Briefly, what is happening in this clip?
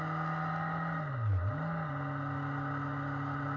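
Honda Hornet 900's inline-four engine pulling at a steady road cruise, heard close up from the bike.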